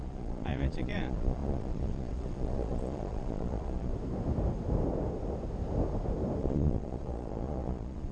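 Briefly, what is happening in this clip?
Airflow buffeting the action camera's microphone during a paraglider flight.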